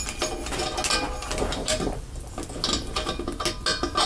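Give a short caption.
Scattered light metallic clinks and scrapes as a propane hose's threaded fitting is handled and turned against a propane tank's valve.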